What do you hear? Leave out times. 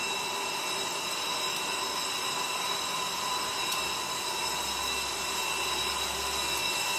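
Stretch film machine (model 1000-2) running under test: a steady mechanical hum and rush with several steady high whining tones over it.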